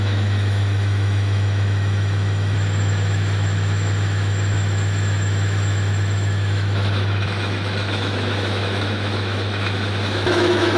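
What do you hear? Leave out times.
An electric workshop machine running steadily.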